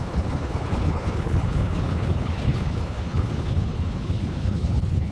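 Ocean surf breaking and washing on a beach, a steady roar, with strong wind buffeting the microphone.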